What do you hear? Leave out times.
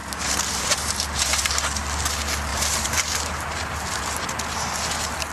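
Steady low rumble of outdoor background noise with faint scattered clicks and no distinct event.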